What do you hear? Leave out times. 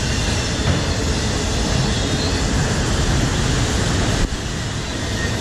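Freight train of autorack cars rolling past close by: a steady, loud rumble and rattle of wheels on rail, with a faint high wheel squeal running through it.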